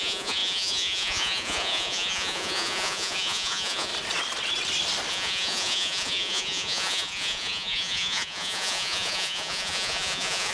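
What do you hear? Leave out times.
Steady outdoor garden ambience of light rain falling, with birds chirping over it and scattered small taps and rustles.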